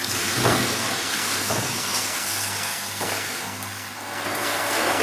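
Goat's milk pouring in a thick stream from a metal pitcher into a large aluminium bowl, a steady splashing gush, with a few light knocks of metal.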